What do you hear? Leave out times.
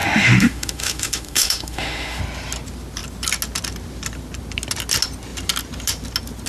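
Hard plastic LEGO Bionicle parts clicking and rattling as a figure is handled and pieces are snapped onto it: many small, irregular clicks.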